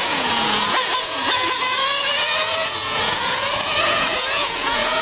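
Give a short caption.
Several radio-controlled model racing cars' motors whining at high revs together. Their overlapping pitches keep rising and falling as the cars accelerate and brake round the track.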